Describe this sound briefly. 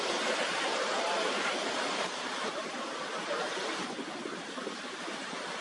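Niagara Falls: the Niagara River's rapids rushing over the crest of the falls, a steady, dense rush of water that dips slightly in level a few times.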